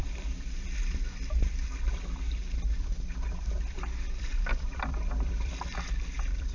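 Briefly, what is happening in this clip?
A fishing boat's engine running steadily with a low rumble.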